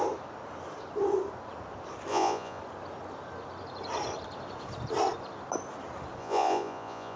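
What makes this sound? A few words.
breathing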